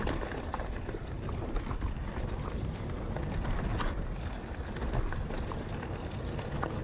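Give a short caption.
Wind buffeting the microphone during a fast mountain-bike descent, over the knobby tyres rumbling on a dirt trail and the bike rattling and clacking over roots and bumps.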